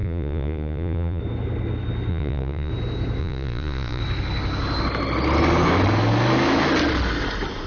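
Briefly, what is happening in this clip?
6.5-litre turbo diesel with a Holset HX40 turbocharger, driven under load through the gears.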